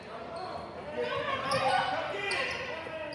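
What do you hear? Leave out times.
Sounds of a basketball game echoing in a large gym: voices calling and shouting across the hall, with a basketball bouncing and knocking on the hardwood floor now and then.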